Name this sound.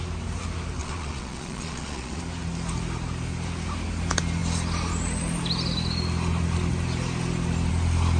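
engine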